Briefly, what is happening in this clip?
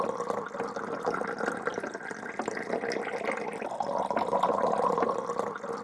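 Liquid pouring in a steady stream, with a continuous splashing, bubbling texture.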